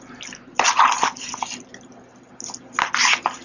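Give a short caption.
Person slurping and chewing instant ramen noodles eaten with chopsticks from a cup bowl.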